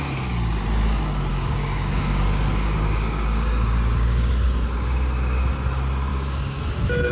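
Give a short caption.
Ice cream van's engine running as the van pulls away and moves off down the street.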